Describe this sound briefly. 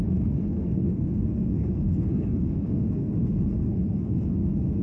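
Steady low drone and rumble of a Boeing 737-800 heard from inside the cabin as it taxis, its CFM56 engines running at low power.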